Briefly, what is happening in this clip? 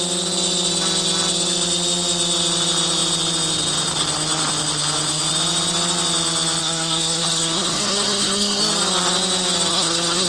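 Quadcopter's brushless motors and propellers buzzing steadily, heard from the drone's own onboard camera.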